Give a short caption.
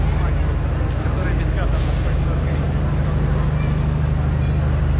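Engine-driven generator running with a steady low hum, under the chatter of a street crowd.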